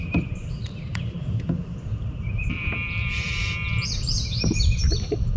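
Wild birds calling: a buzzy call about three seconds in, then a quick run of high, downward-slurred notes, over a steady low rumble, with a few light clicks.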